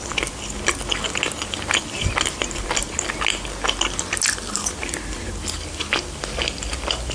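Close-miked chewing of marshmallows, with many short wet mouth clicks and smacks.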